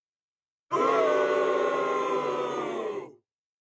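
A man's long, drawn-out groan, starting about a second in and held for about two and a half seconds on a steady, slightly falling pitch with breathy hiss over it.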